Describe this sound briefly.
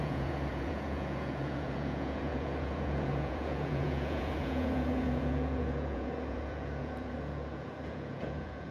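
Two-car diesel railcar pulling out and passing close by.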